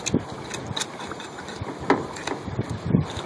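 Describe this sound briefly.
A fillet knife working on a mullet on a towel: scattered soft scrapes and taps at irregular intervals, over faint wind hiss.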